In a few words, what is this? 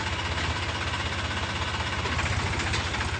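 tractor engine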